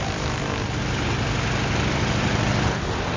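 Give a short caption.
Stinson L-1's Lycoming R-680 nine-cylinder radial engine running steadily at low power, shortly after a hard-won start.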